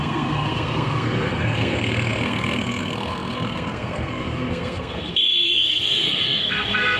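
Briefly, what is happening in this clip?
Busy road traffic with vehicle horns.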